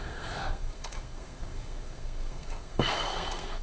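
Computer mouse and keyboard clicks, a handful of scattered sharp clicks, with a brief louder rustling noise about two and a half seconds in.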